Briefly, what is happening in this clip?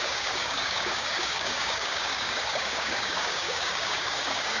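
Small brook running over rocks.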